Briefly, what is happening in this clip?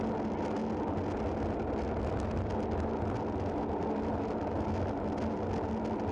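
Steady rush of wind over the microphone of a bike-mounted camera, mixed with the rolling hum of road-bike tyres on asphalt, at a riding pace that holds even throughout.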